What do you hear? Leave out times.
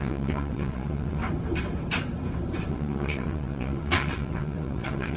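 Front-load washing machine tumbling a load of laundry: a steady low hum from the turning drum, with irregular soft knocks and clicks as the clothes drop and fasteners strike the drum.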